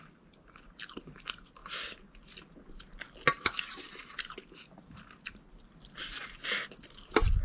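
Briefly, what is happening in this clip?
Close-up eating sounds: a steel spoon clinking and scraping against a steel plate of rice and egg fry, and mouth chewing, in a run of short, sharp clicks.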